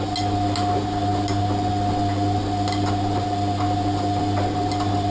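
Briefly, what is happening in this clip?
Front-loading washing machine in the wash phase of a cottons 60 °C programme, the drum turning with the load tumbling. A steady motor hum runs throughout, with scattered light clicks and taps from the tumbling laundry.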